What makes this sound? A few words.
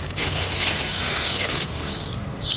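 plastic wrap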